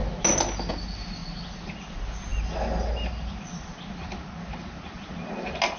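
A single sharp metallic clink about half a second in, followed by a few lighter knocks, as the metal parts of a lathe chuck are handled; birds chirp faintly throughout.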